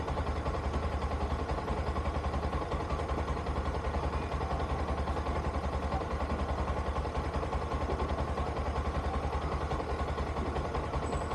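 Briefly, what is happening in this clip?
Motorcycle engine idling steadily, a rapid even pulsing with a strong low hum that holds unchanged throughout.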